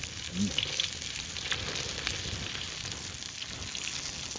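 Fish fillets sizzling on the griddle pan of a portable gas stove: a steady hiss with small crackles and pops.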